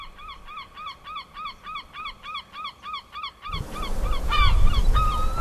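A bird calling in a fast, even series of short calls, about three or four a second. About three seconds in, a loud low rumble joins and the calls become more irregular.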